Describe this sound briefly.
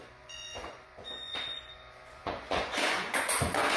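Table tennis forehand topspin drill: a rapid, steady stream of sharp clicks and taps as the ball is struck with a hard DHS Hurricane 2 Neo rubber and bounces on the table.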